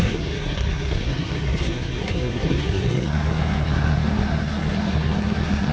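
Engines of light military utility vehicles running steadily. About three seconds in the sound changes abruptly to a steady, lower idling hum.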